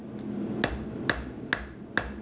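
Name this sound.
hammer on anvil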